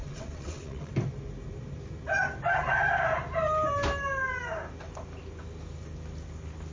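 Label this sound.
rooster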